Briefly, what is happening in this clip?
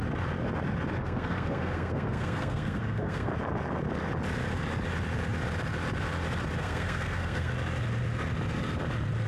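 Husqvarna Svartpilen 401's single-cylinder engine running steadily while riding, its note rising and falling a little with the throttle.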